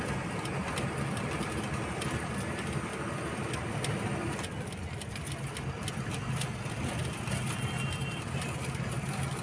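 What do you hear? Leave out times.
Old Tata bus's diesel engine running steadily as the bus drives along the highway, a constant low drone with road noise.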